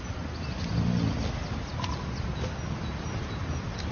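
Outdoor rural ambience with a short low animal call about half a second in and scattered faint high chirps.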